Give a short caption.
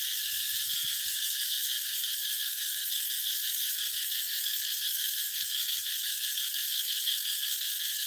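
Cicadas singing in a tree: a loud, continuous, high-pitched buzz that holds steady without a break.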